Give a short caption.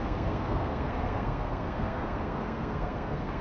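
City street traffic: a steady wash of car engines and tyre noise.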